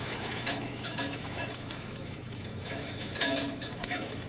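Body-worn camera handling noise: scratchy rustling of clothing rubbing on the microphone, with scattered light clicks and clinks as the wearer moves.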